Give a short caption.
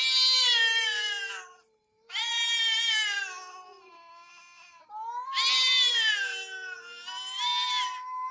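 Two cats yowling at each other in an angry standoff.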